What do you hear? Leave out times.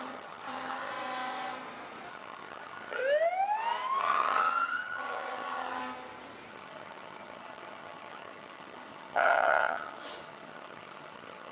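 Parading fire trucks sounding short horn blasts, several times, over a steady background of engines and street noise.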